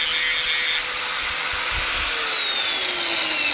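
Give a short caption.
Angle grinder running with a steady high whine while grinding a small hardened-steel pawl from a Sturmey-Archer three-speed hub to sharpen its worn tip.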